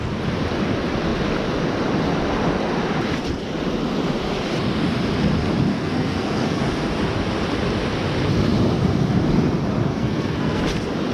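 Sea surf breaking and washing against the rocks below, a steady rush that swells a little near the end, with wind buffeting the microphone.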